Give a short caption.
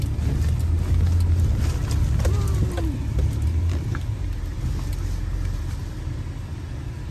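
Four-wheel drive's engine rumbling under load, heard from inside the cabin as it drives up a soft sand dune track, with knocks and rattles from the rough ride.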